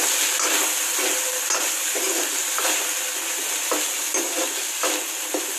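Soaked sabudana (sago pearls) sizzling in ghee in a metal kadhai while being stirred and roasted with a spatula. Under a steady hiss, the spatula scrapes and clicks against the pan at irregular gaps, the sharpest knock about one and a half seconds in.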